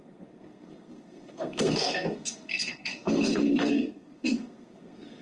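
Metal pipe fittings and tools clanking and clinking as they are handled on a metal cart. There are several separate bursts of clatter starting about one and a half seconds in, each with a brief metallic ring, and one more near the end.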